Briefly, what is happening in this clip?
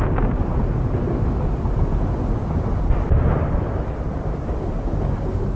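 Two 12-inch (尺玉) aerial firework shells bursting in quick succession.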